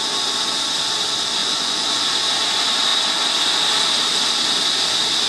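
Delta Unisaw cabinet table saw running at speed: a steady hiss of the spinning blade and motor with a high whine on top. It runs smoothly with little vibration on new link belts.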